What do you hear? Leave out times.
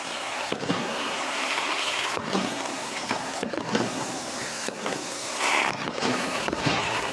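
Fireworks display: an irregular run of sharp bangs from bursting shells, some in quick clusters, with longer noisy stretches between them.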